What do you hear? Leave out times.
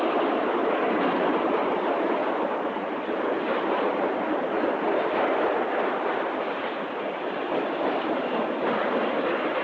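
Steady din of a car-body assembly line, with machinery clatter and hand-held power tools and welding guns at work.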